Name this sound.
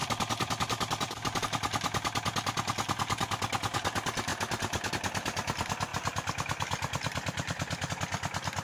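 diesel engine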